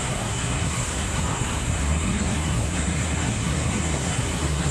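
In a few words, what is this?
kitten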